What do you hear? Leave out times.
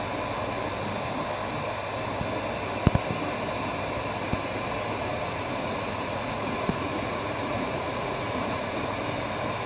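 A Prusa i3 3D printer running mid-print: a steady whir from its cooling fans and motors as the print head lays down filament. There are a couple of sharp clicks.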